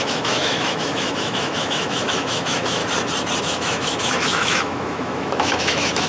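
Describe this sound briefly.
Pastel stick scratching across paper on a drawing board in quick, repeated hatching strokes.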